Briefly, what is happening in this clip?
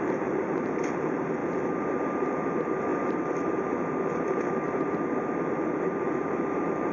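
Steady cabin noise of an Airbus A320 in flight, heard from inside at a window seat: the even roar of the engines and the airflow over the fuselage, with a thin steady high whine running through it.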